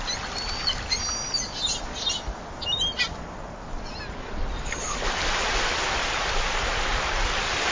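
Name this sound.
ocean waves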